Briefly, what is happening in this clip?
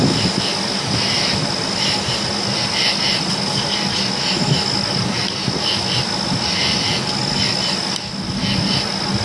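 Night insects such as crickets calling: a steady high trill with groups of pulsed chirps repeating over and over.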